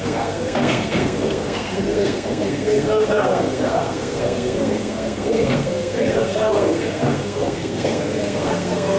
Osteria am Platz
Osteria, Kasse, und Café, Bar